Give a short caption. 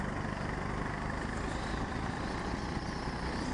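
Go-kart's small engine heard from on board, running hard with its pitch rising and falling as it revs, over a steady rush of wind and tyre noise. Brief high squeals come through now and then.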